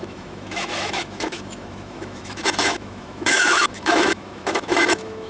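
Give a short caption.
Hole saw cutting into a steel beam on a 13 mm benchtop drill press: irregular rasping, grinding bursts as the teeth bite, about ten of them.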